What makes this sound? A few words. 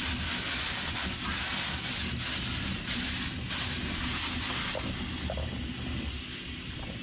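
food packaging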